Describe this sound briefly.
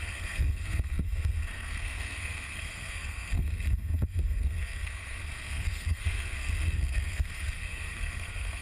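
Low rumble of wind buffeting a roof-mounted camera on a Toyota Tacoma pickup driving fast on a dirt trail, mixed with the truck's running and road noise. The level swells and dips without a break.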